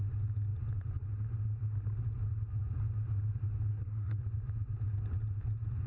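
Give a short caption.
Soviet AT-S artillery tractor on the move, its 39-litre V12 diesel engine running at a steady pace, heard inside the cab as a loud, steady, deep drone.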